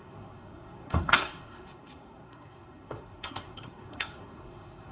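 Steel hand tools clanking against a steel workbench and fittings: one loud double clank about a second in, then a few lighter metallic clicks as a wrench works the screws.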